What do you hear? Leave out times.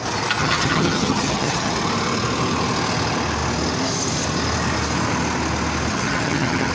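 Automated side-loader garbage truck running, its engine and hydraulic lift arm working as the arm dumps a cart.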